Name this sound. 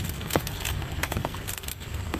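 fish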